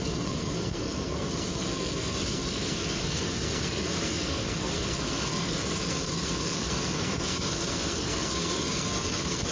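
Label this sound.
frying food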